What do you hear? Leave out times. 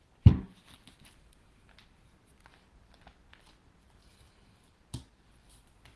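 Masking tape being peeled off a freshly painted motorcycle brake disc, with faint crackling and tearing as the tape comes away.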